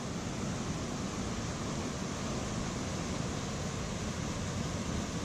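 Fast-flowing river rushing over rapids and a small cascade: a steady, unbroken rush of water.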